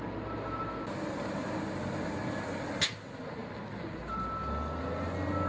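Diesel engine of a self-propelled chip seal spreader running steadily, with a backup alarm beeping on and off. A single sharp click about two and a half seconds in.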